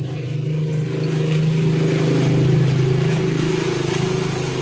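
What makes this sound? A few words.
engine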